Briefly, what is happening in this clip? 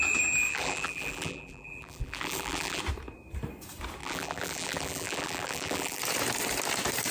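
Paper takeout bag rustling and crinkling as it is handled and opened and paper-wrapped burgers are pulled out, with clicks and knocks from the handling.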